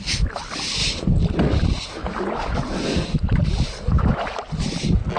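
Double-bladed kayak paddle stroking through calm lake water, with a splashing swish each time a blade dips and pulls, roughly once a second, alternating side to side.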